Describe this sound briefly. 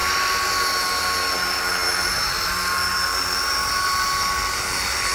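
Copter X 250 electric RC helicopter in flight: its brushless motor, gearing and rotor blades give a steady high-pitched whine.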